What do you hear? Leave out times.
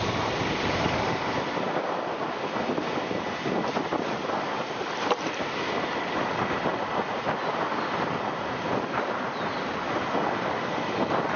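Wind buffeting the microphone of a moving motorbike, mixed with road and engine noise.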